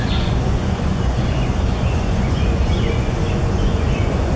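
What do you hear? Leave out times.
Outdoor ambience with a steady low rumble and scattered songbird chirps.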